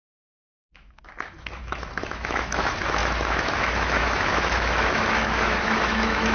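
Audience applause: a few scattered claps about a second in, swelling within a couple of seconds into full, steady clapping.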